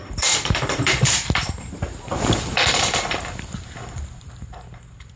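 A cat batting a silvervine stick around on a wooden floor: quick clattering knocks and scrabbling, in two bursts, the first about half a second in and the second about two and a half seconds in.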